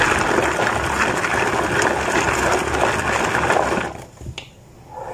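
Electric food chopper running steadily as it chops onions and garlic, then switched off and stopping abruptly about four seconds in.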